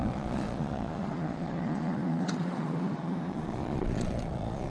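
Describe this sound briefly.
Spinning reel being cast and reeled in: a few sharp clicks.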